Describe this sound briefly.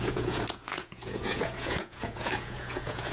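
Cardboard shipping box handled and opened by hand.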